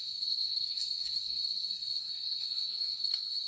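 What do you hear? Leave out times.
A chorus of crickets trilling, high-pitched and unbroken.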